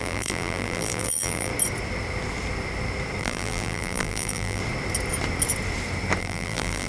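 Light metallic jingling and clicking, loudest in a short cluster about a second in, with scattered softer clicks before and after. A faint steady high trill of crickets runs underneath.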